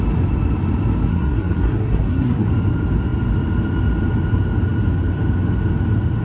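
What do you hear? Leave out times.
Boeing 737-800's CFM56 jet engines spooling up for takeoff, heard from the cabin over the wing: a loud, steady rumble under thin engine whines that slowly rise in pitch.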